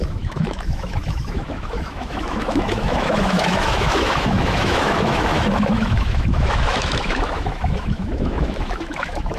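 Wind buffeting the microphone over choppy water lapping at a bass boat's hull, a steady low rumble with a louder rush of noise swelling in the middle.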